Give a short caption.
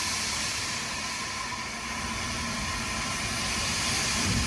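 Hunslet Austerity 0-6-0 saddle-tank steam locomotive WD 152 pulling away with a train, steam hissing steadily from its open cylinder drain cocks.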